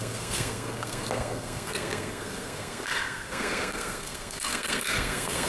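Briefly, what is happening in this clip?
Slow, scattered footsteps and light knocks as a person steps onto old wooden railway ties over shallow, partly frozen water, testing whether they hold.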